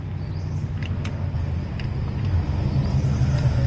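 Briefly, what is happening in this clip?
Low rumble growing steadily louder, with a few light clicks as the bottle jack's threaded ram extension is screwed up by hand against the car's jacking point.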